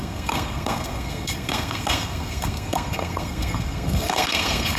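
Paddleball serve: a few light taps of the ball on the concrete court, then a loud smack of the paddle hitting the ball about four seconds in, with a second smack just after.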